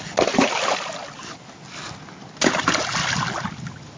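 Two rocks thrown into a river, each hitting the water with a sharp plunk and a splash about two seconds apart; the first is the louder.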